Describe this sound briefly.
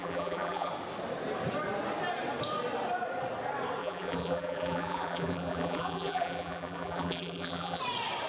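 Crowd noise in a large, echoing gym during a basketball game: many spectators talking and calling out over a basketball being dribbled on the hardwood court.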